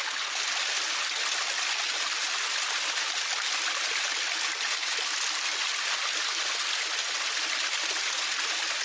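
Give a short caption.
A small waterfall: a thin stream of water pouring and splashing over wet rock, a steady, even rush with little low rumble.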